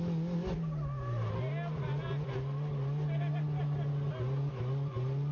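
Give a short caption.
Turbocharged VW AP four-cylinder engine of a Chevette drift car, heard from inside the cabin, revved hard with its pitch climbing and falling again and again as the throttle is worked.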